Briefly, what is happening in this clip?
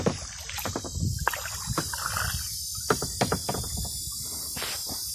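Canoe being paddled: paddle strokes splashing in the water with scattered irregular knocks, over a low rumble on the microphone.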